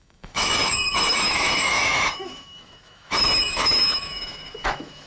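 Desk telephone bell ringing twice: a long ring of almost two seconds, then, after a pause of about a second, a shorter ring.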